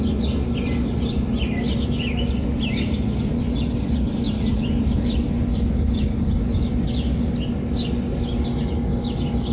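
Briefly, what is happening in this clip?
Many small birds chirping busily and continuously, over a steady low background hum.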